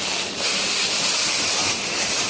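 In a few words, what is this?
plastic gloves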